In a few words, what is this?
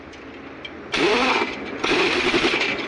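impact wrench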